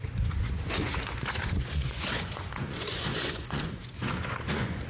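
Dry palm fronds rustling and crackling as they are pressed down and arranged by hand, with irregular sharp snaps of brittle leaf and stem.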